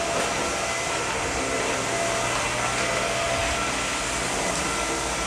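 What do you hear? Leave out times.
Samsung Jet VS70 cordless stick vacuum running with its brush-roll cleaner head.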